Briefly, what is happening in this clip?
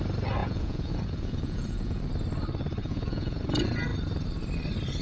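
Motorstar Z250R cafe racer motorcycle engine running steadily while riding, mixed with wind rushing over the microphone.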